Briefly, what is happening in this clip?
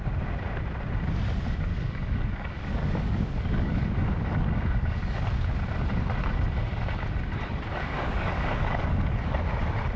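Wind buffeting a skier's camera microphone while skiing downhill, with the skis hissing and scraping over packed snow in repeated surges as turns are carved.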